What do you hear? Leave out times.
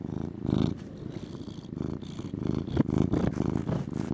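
Russian Blue cat purring continuously while being massaged.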